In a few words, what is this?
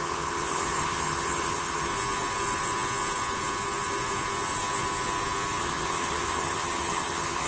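ultrasonic cleaner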